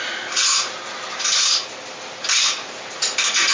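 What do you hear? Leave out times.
Ratchet wrench clicking as the engine mount nuts are tightened.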